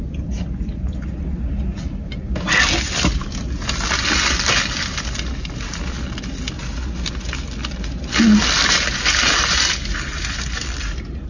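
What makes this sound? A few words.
paper wrapper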